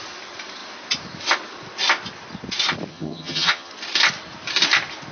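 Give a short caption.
Kitchen knife cutting through an onion on a thin plastic cutting board.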